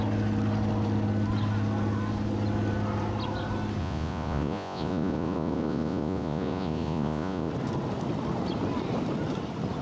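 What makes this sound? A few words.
motor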